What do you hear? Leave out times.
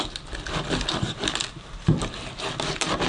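Kitchen utensils and dishes knocking, scraping and clinking irregularly as raw rabbit meat is prepared.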